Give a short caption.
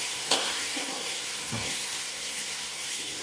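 Chili paste frying in hot oil in a wok, a steady sizzle, with a metal spatula scraping and knocking against the wok now and then.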